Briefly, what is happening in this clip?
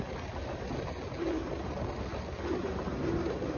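Freight train rolling steadily, heard from aboard one of its cars: continuous rumble of steel wheels on rail with clickety-clack from rail joints and a few sharp clicks.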